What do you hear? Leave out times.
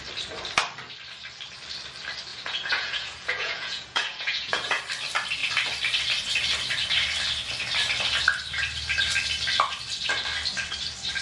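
Hot oil in a wok crackling and spitting irregularly as garlic cloves fry, with a few sharp clicks.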